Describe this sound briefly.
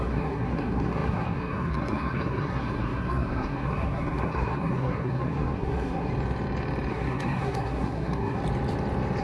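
Boat engine running at a steady speed, a constant drone that holds one pitch throughout.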